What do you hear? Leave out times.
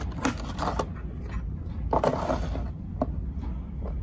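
Hard clear plastic display case of a diecast model truck being handled and opened.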